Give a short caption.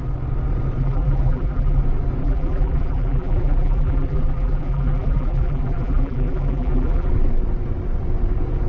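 Scania K420EB coach's diesel engine running steadily under way, heard inside the passenger cabin as a continuous drone mixed with road noise.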